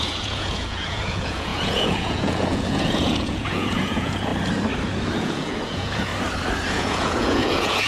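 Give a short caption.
Electric RC trucks running on a dirt track, with wind rumbling on the microphone.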